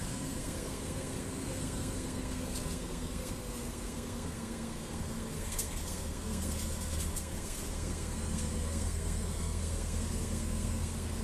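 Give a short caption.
LiAZ-4292.60 city bus heard from inside the cabin while under way.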